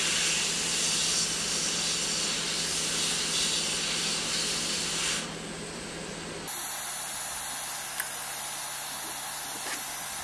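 Hot air rework gun blowing a steady hiss onto a small circuit board, heating an 8-pin chip's solder to lift the chip off. The airflow stops about five and a half seconds in, leaving a fainter, steady hiss, with one faint click a couple of seconds later.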